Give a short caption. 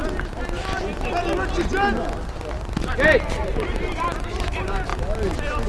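Field hockey players calling and shouting to each other across an outdoor pitch, in short scattered calls. A few sharp knocks of stick on ball.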